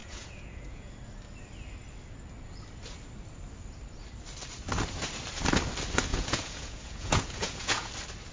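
Red junglefowl moving on dry leaf litter: faint rustling at first, then from about five seconds in an irregular run of sharp rustles and wing flaps as the birds scuffle in the leaves.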